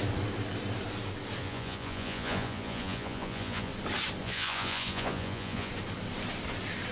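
Hands kneading and rubbing a still-crumbly flour-and-water dough against a granite countertop: short scratchy rubbing and scraping strokes, the loudest cluster a little past halfway through, over a low steady hum.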